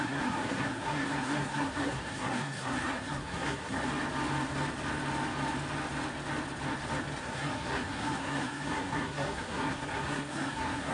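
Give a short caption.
Tractor engine running steadily as the tractor drives along, heard from inside its cab.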